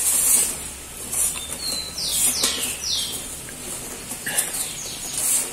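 Soft rustling and scraping of thin weaving tubes being bent and pushed through a basket-weave border by hand. A small bird chirps outside, three short falling chirps in quick succession about two seconds in.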